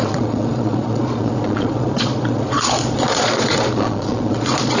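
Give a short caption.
Crinkling of a Lay's Classic potato chip bag as a hand rummages in it, with crisp crunching of potato chips being bitten and chewed.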